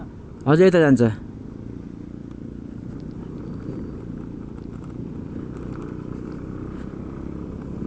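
A brief loud call from a person's voice about half a second in, then the steady low running of a motor scooter's engine with tyre noise as it rolls slowly over a rough gravel road.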